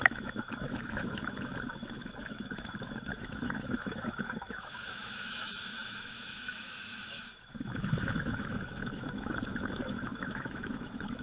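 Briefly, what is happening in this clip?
Scuba diver breathing through a regulator underwater.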